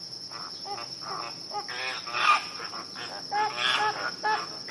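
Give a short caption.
A flock of flamingos calling.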